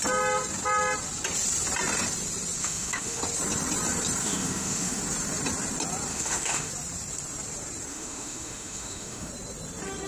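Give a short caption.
Metal ladle knocking and scraping in a wok as vegetables are stir-fried at a street stall, in several separate clanks.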